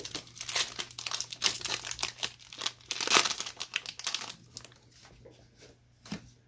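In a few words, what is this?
foil wrapper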